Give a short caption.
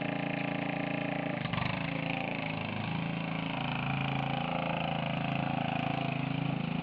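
Riding lawn mower's small engine running steadily as it is driven across a lawn.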